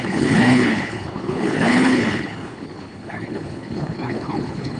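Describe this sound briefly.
Side-by-side UTV engine revving in repeated bursts, the pitch climbing and falling again and again while the machine is stuck in a mud hole.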